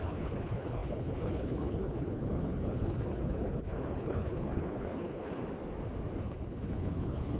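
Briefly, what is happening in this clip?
Sea surf breaking and washing over a shore of boulders, a steady rush with wind buffeting the microphone.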